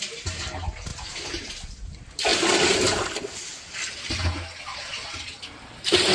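Water gushing and splashing in loud surges, about two seconds in and again near the end, with quieter sloshing between them.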